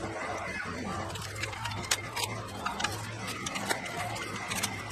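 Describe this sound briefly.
Scattered light clicks and rustles of a sawmill part being unwrapped from packing paper, over a low steady hum.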